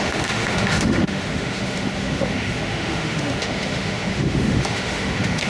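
Tennis stadium crowd murmuring with distant voices, broken by a few sharp knocks of a tennis ball struck by rackets during a rally, several in the first second and more near the end.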